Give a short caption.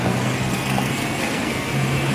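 Street traffic noise with a motor vehicle's engine giving a steady low hum.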